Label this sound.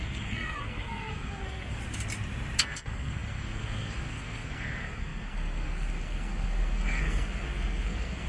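kitten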